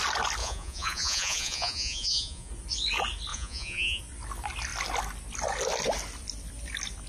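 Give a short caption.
Shallow muddy water splashing and sloshing in irregular bursts as hands and feet churn through it while groping for fish.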